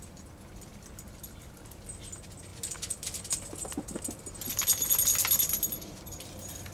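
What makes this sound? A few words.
chain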